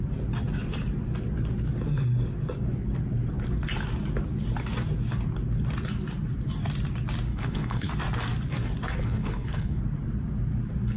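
Eating sounds: chewing, with a brief low thump about two seconds in, then a run of short crackly clicks from about three and a half to nine and a half seconds in as a fork cuts and picks at baked pepperoni and mozzarella. A steady low hum runs underneath.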